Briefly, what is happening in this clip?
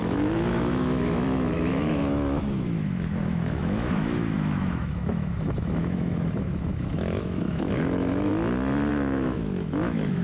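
Honda 250 four-stroke motocross bike engine under way, heard close up from the rider's helmet camera. It revs up and falls back several times as the throttle opens and closes.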